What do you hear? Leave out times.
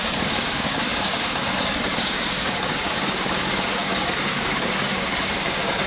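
Stationary single-cylinder engine running steadily, driving a homemade circular saw bench with its blade spinning.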